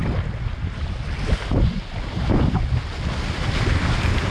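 Wind buffeting a kayak-deck action camera's microphone as a low, steady rumble, with water rushing along the sea kayak's hull and irregular splashes from paddle strokes in choppy sea.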